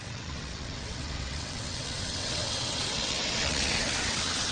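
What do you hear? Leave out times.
Road traffic on a wet street.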